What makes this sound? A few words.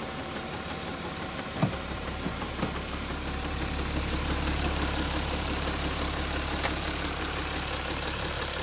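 truck engine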